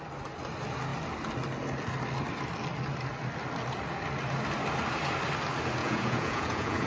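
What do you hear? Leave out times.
Model railway locomotive's small electric motor whirring and its wheels and coaches running and rattling on the track.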